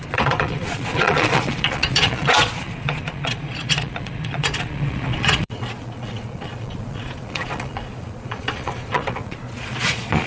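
Metal clicks and clinks of a wrench and fitting as the turbo coolant line is fitted and tightened onto the turbocharger outlet, with a steady low hum behind.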